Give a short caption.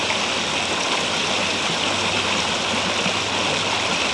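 Shallow stream rushing over rocks and stones, a steady, even rush of water.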